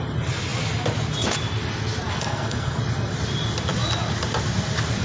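Light metallic clicks and clinks from a Phillips screwdriver and hand tools as the screws of a moped's side panel are worked, with one louder clank about a second in. A steady low rumble runs underneath.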